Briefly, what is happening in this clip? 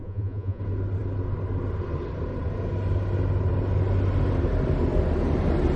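Motor vehicle driving: a steady low engine rumble that grows gradually louder.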